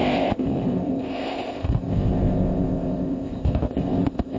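Fireworks display: aerial shells bursting overhead in several sharp bangs over a continuous muffled din of further bursts and crackle.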